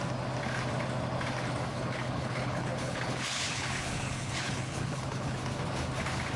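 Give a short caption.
Volvo B9TL double-decker bus on the move, heard from inside on the upper deck: a steady low diesel engine drone under constant body rattles and road noise. Short air hisses from the bus's air system come through, the loudest one late on.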